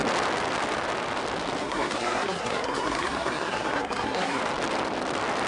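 Strong wind blowing across the microphone, a steady, loud, deep rush of noise.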